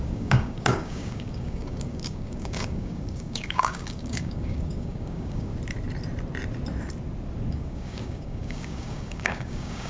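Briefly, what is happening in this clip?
Eggshells cracked and pulled apart by hand over a frying pan: a scattering of sharp cracks and crunches. Underneath, a steady low rumble of hurricane wind against the hut.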